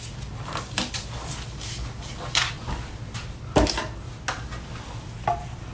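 A few faint, scattered clicks and knocks of small objects being handled over a low room hum, the loudest a little under four seconds in.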